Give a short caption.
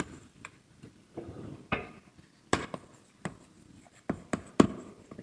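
Writing on a board.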